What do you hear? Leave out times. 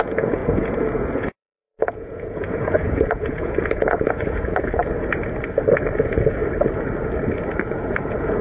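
Underwater sound on a coral reef.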